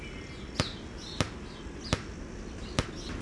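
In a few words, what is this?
ball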